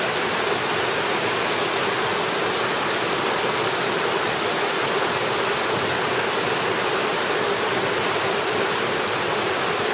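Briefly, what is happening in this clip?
Small rocky mountain stream rushing steadily over stones and riffles close by: a loud, continuous, even water noise.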